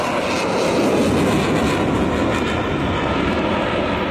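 Loud, steady jet noise from an F/A-18 Super Hornet flying a display pass overhead. It swells slightly about a second in, then holds.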